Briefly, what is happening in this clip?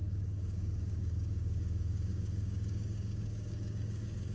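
CSX diesel-electric freight locomotives passing slowly with a steady low engine rumble.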